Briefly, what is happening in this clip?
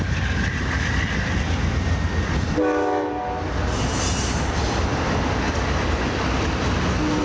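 Amtrak passenger train passing close by, led by a GE Genesis diesel locomotive.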